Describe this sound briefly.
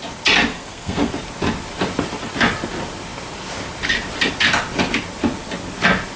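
Hands working at a wall electrical box: scattered light clicks, taps and a few short scrapes as screws and fittings are handled and set in place.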